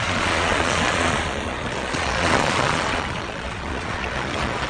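Small waves breaking and washing up on a sandy beach, swelling and fading every second or two, with wind rumbling on the microphone.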